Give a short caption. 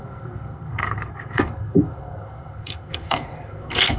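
Bolt of a Remington 700 bolt-action rifle being worked after a shot: a series of sharp metallic clicks and clacks in several short clusters as the bolt is lifted, drawn back and run home.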